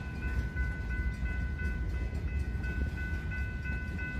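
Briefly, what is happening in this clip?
Mechanical grade-crossing bell ringing steadily over the low rumble of freight cars rolling past the crossing.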